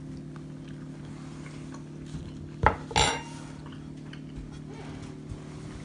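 Metal cutlery clinking against a ceramic plate: a sharp click about two and a half seconds in, then a short ringing clink.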